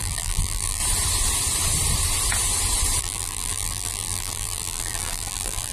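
Wind rumbling on the microphone over a steady hiss, with one faint click about two and a half seconds in.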